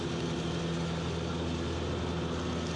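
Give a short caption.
Toro Groundsmaster 7210 ride-on mower's diesel engine running steadily, heard from the operator's seat.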